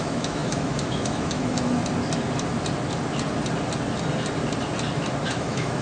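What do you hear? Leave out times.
Turbo convection oven running while it cooks pork chops: a steady fan whir with a stream of small ticks and crackles over it.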